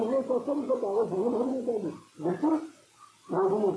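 A man speaking Urdu in phrases, with two short pauses before the last phrase.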